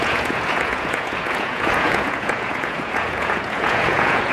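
Audience applauding, a dense even patter of many hands clapping.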